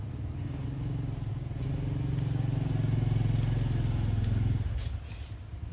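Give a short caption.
A motor vehicle's engine running nearby.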